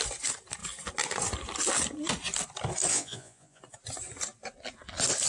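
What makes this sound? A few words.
packing paper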